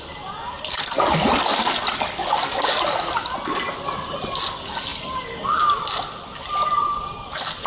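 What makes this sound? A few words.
water splashing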